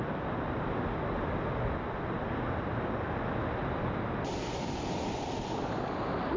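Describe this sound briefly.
Rushing water of a rain-swollen canyon creek, a loud steady rush with no break.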